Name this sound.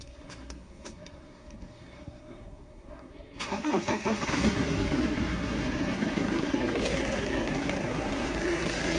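car engine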